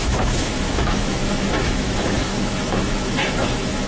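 A light knock just after the start, then faint clicks at irregular intervals of about a second, over a low steady hum.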